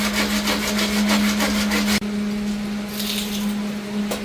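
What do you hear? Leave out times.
Tree branches being sawn by hand, in runs of quick, even strokes with pauses and a few single knocks, over a steady low hum.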